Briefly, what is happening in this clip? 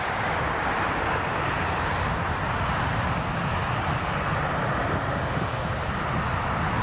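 Twin turbofan engines of an Air Canada Embraer E-Jet running at takeoff thrust during its takeoff roll, heard as a steady jet noise. Wind noise on the microphone runs through it.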